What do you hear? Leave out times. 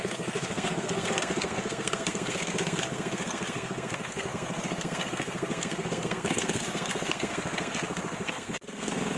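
Small drum concrete mixer running steadily with a concrete mix tumbling in the turning drum.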